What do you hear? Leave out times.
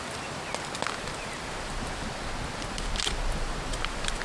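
Open wood campfire crackling, with sharp pops at irregular intervals over a faint steady hiss of open air.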